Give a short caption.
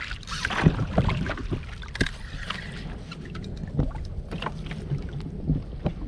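Water slapping against a kayak hull with wind rumbling on the microphone.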